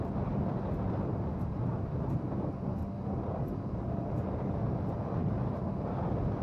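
Vehicle driving, heard from inside the cabin: a steady low engine and road rumble with no pauses. Faint high ticks come about once every 0.7 seconds.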